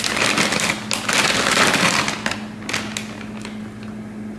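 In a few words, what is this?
plastic bag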